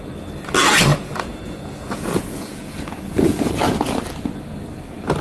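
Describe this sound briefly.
Fresh vegetables being pressed by hand into a clear plastic jar: irregular crinkling and crunching of the plastic jar wall and the packed vegetables.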